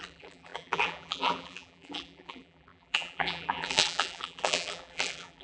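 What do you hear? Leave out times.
Close-up eating sounds: a fried cracker (kerupuk) being bitten and crunched, with chewing and mouth noises in irregular bursts.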